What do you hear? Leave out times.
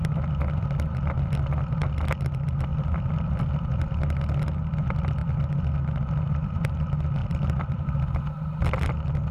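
Wind rushing over a handlebar-mounted camera's microphone on a moving road bike, a steady heavy rumble, with tyre and road noise and frequent small knocks and rattles from the cracked asphalt.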